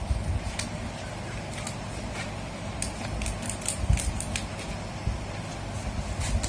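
Small scissors snipping, with a scattering of faint, irregular clicks as a strip of red sticky tape is cut from its roll on paper.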